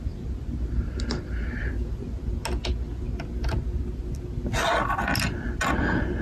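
Small plastic clicks of Lego minifigure parts being popped off and pressed back on: a few single clicks, then a louder cluster of clicks with a brief scrape about four and a half seconds in.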